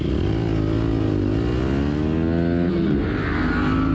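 Motorcycle engine accelerating hard on the move: its pitch climbs, drops back as it shifts up a gear about one and a half seconds in and again about three seconds in, then climbs once more, over a steady low rumble of road and wind noise.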